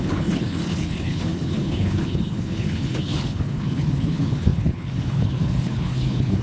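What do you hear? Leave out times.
Diesel engine of a tracked amphibious assault vehicle (AAV7) running hard as it drives across sand and into the surf, with water splashing around its hull.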